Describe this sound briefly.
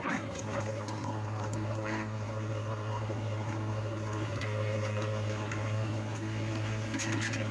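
JCB 3DX backhoe loader's diesel engine running steadily under hydraulic load as its bucket digs rocky soil, with sharp clinks and knocks of stones against the steel bucket.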